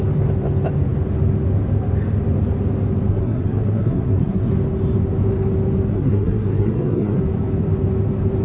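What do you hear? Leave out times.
New Holland CX8.90 combine harvester heard from inside its cab while harvesting: a steady drone of engine and threshing machinery with a constant whine running through it.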